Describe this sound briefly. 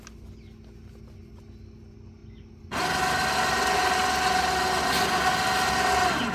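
Electric ATV winch motor running steadily, reeling in its cable with a steady whine.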